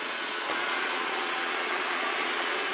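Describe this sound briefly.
First-generation Xiaomi Mi Robot Vacuum running its suction fan in Quiet mode.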